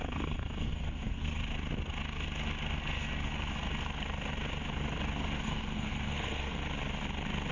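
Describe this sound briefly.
Eurocopter helicopter running on the ground with its rotor turning.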